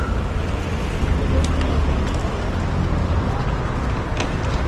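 Strong wind buffeting the microphone, a steady rumble over the general noise of the city, with a few faint ticks.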